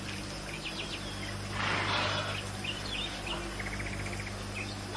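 Birds chirping in short, scattered calls over a steady low hum, with a brief rustling noise about one and a half seconds in and a quick rapid trill a little before the end.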